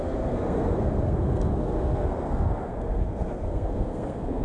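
Wind buffeting the microphone over small waves washing onto a pebble beach, a loud, steady rumble.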